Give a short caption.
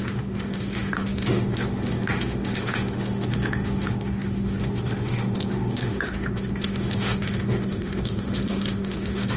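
A litter of Shetland sheepdog puppies crunching dry kibble from a stainless steel bowl: many irregular crunches and clicks over a steady low hum.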